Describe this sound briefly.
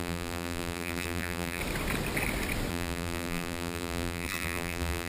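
Water lapping against a plastic fishing kayak's hull, with a low rumble of wind on the microphone.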